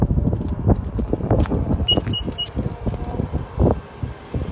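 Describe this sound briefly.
Footsteps and handheld-camera handling knocks, irregular, while walking along a car.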